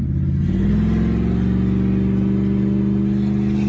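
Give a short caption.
Jeep Grand Cherokee ZJ 5.9 V8 engine heard from inside the cabin under hard acceleration: a steady run.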